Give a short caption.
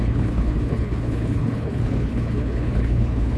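Breda light rail car heard from inside the cabin: a steady low rumble and hum, with one sharp clunk late on.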